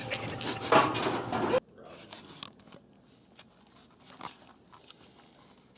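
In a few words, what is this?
camera handling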